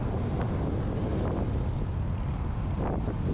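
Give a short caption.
Wind buffeting the microphone of a bike-mounted action camera while riding along a road, mixed with road and traffic noise.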